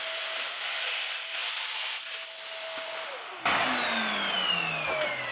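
Handheld vacuum cleaner running with a steady whine as it sucks up drilling debris. A little after halfway the whine drops, and then comes a sudden louder rush with a whine that falls steadily in pitch, as the motor spins down.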